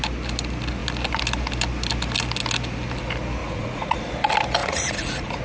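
Scattered light plastic clicks and taps as a refrigerator's inner fan cover and panel are fitted back in place and screws are set, over a steady low hum.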